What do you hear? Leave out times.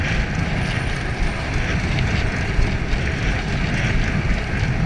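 Wind rushing over the microphone and the steady road hum of a cyclocross bicycle's tyres rolling on asphalt while riding.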